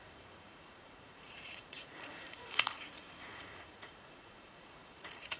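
Small craft scissors snipping a paper label: one sharp snip about two and a half seconds in and a few quick snips near the end.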